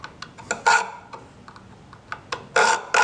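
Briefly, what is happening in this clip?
Checkering file rasping across the spine of a 1075 high-carbon steel knife blade, cutting jimping notches.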